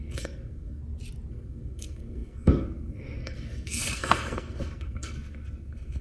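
Hands working with paper on a table: a single knock about two and a half seconds in as the glue bottle is set down, then paper rustling as the glued paper jar cutout is turned over and pressed flat by hand, over a low steady room hum.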